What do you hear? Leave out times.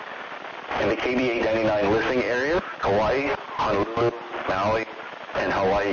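A weather radio broadcast: a voice reading a forecast, heard through a radio receiver with a noisy hiss between phrases.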